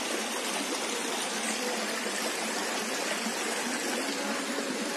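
Shallow rocky forest stream flowing, a steady, even rush of water.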